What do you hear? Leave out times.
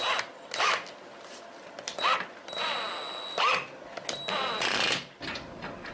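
Drill driving a steel threaded insert into a wooden rail through a bolt held in its chuck.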